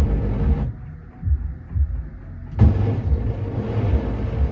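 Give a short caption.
Samsung front-loading washing machine drum rumbling and humming as it speeds up from tumbling the wet load into a spin.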